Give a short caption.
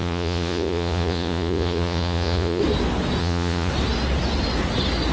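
Domestic pigeons cooing.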